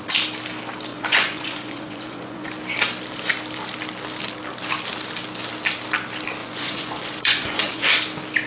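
Close-miked eating sounds: wet smacking and sucking clicks while gnawing braised pig's trotter (jokbal) meat held in the hands, a short smack every second or so with a few louder ones near the end.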